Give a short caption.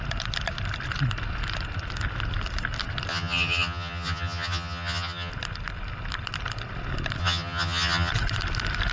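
Raindrops tapping on the camera housing in a rapid, irregular patter of sharp ticks. Underneath is a steady low rumble from the moving motorcycle and wind.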